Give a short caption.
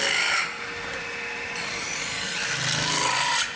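CNC metal-spinning lathe forming a spinning sheet-metal disc with a roller tool.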